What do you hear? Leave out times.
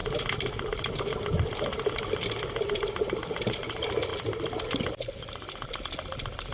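Underwater ambience picked up by a submerged camera: a dense, continuous crackle of rapid clicks.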